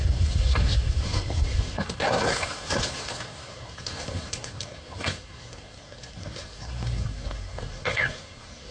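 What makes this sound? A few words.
chopping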